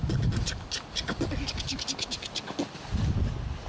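Vocal beatboxing: a quick run of sharp, hissing mouth clicks, about six a second, that stops about three seconds in.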